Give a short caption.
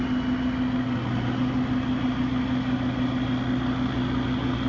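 RTR40 rotator wrecker's engine running steadily under load with a thin high whine above it as the boom works, shifting slightly in pitch a few times.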